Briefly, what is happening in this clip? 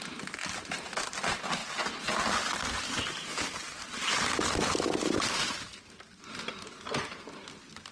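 Plastic stretch wrap crinkling and rustling in irregular bursts as it is cut with scissors and torn away by hand.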